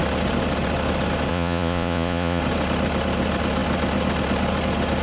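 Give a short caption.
A vehicle's engine idling steadily.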